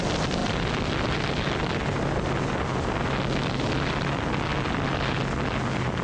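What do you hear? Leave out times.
Heavy wind noise rushing over the microphone of a Kawasaki Ninja ZX-10R riding at speed, with the bike's inline-four engine note faint and steady beneath it.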